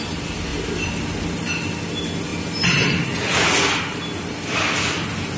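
Steady hum of plastic injection moulding machinery running in a large workshop. From about three seconds in, a series of hissy swishes comes roughly once a second and stands louder than the hum.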